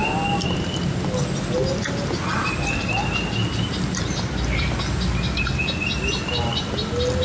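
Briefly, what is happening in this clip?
Garden wildlife ambience.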